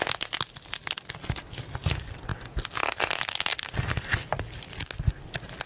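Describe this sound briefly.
Thick, clay-like slime being squeezed and stretched by hand, giving dense, irregular crackling and sticky clicking.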